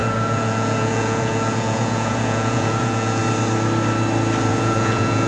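Leaf blower's small engine running steadily at high speed, blowing volcanic ash off the pavement. It starts abruptly at the very beginning.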